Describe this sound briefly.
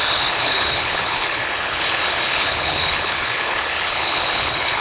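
Porter-Cable belt sander sanding a rough-sawn oak beam: a steady high motor whine over the hiss of the belt on the wood.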